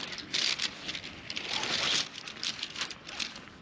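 Tent fabric and a plastic ground tarp rustling and crinkling in several short bursts as a dome tent is unpacked from its carry bag.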